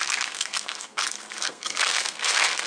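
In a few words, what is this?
plastic bag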